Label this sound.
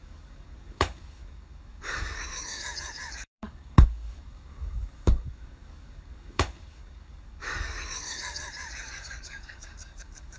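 knock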